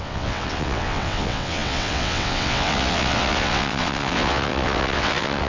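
Sea surf heard at water level: waves rushing and breaking into churning whitewater, with a heavy low rumble of wind and water on the microphone. A wave breaks close by around the middle and the rush is louder for a couple of seconds.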